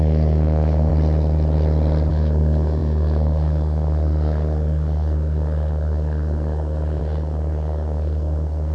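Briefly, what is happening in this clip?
Propeller-driven airplane flying over.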